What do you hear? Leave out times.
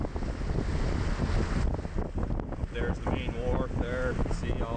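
Lobster boat's diesel engine running steadily.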